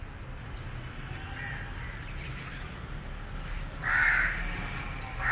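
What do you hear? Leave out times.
A crow cawing.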